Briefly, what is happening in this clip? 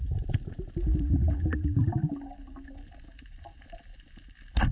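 Water sloshing and gurgling.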